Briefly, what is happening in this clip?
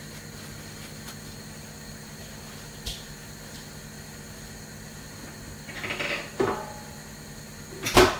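Occasional knocks and clatter of things being handled in a kitchen, over a steady low hum.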